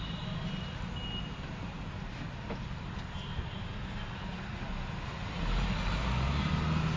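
Cabin noise of a moving city bus: steady engine and road rumble, with a much louder, deeper engine rumble coming in about three-quarters of the way through.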